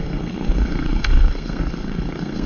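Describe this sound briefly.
Claw hammer tapping a clump of farmed oysters to knock shells apart.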